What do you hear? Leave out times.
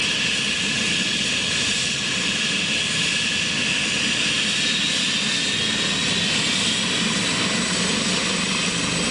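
Eurocopter EC135 air ambulance helicopter running on the ground with its rotor turning: a steady high turbine whine over the rush of the rotor blades, the whine rising slightly in pitch late on.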